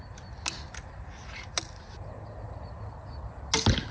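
Man Kung Alligator 80 lb recurve pistol crossbow shot near the end: a sharp crack of the string on release and, a split second later, the bolt striking the foam target. Before it, two light clicks as the crossbow is readied.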